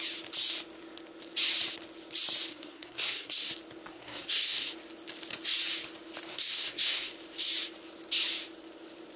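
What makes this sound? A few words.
beetle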